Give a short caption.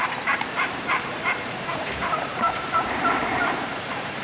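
Wild turkeys calling.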